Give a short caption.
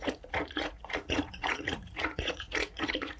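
Close-miked wet chewing and lip-smacking of steamed king scallop meat in a spicy sauce: a fast, continuous run of small moist clicks and squelches, with a few sharper clicks.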